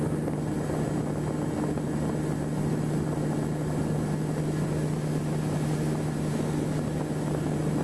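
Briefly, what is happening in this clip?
Electric brushless motor and propeller of a GWS Slow Stick RC plane running steadily, heard from the onboard camera with a rush of air.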